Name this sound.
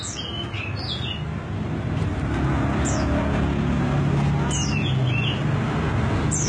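bird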